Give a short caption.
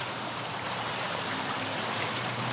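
BMW X6 M50d's straight-six diesel running as the SUV wades through a shallow stream, with water rushing and splashing around the wheels.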